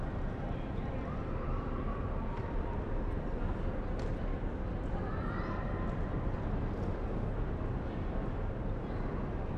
The Squaire, Frankfurt (Main) Flughafen - airport train station, hall ambience
place revisited
(Sony PCM D50, Primo EM172)